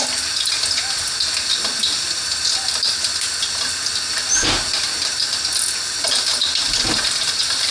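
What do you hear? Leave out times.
Battered chicken lollipops deep-frying in hot oil: a steady crackling sizzle as pieces are lowered into the pan, with a few soft knocks.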